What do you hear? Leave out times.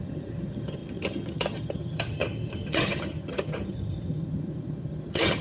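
Flush cutters snipping through the metal pins of an air-conditioner inverter board's intelligent power module (IPM) one by one: a string of sharp, irregular snips.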